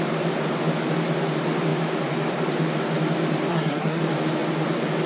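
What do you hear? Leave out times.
Steady whir of a running fan with a low hum under it, unchanging throughout.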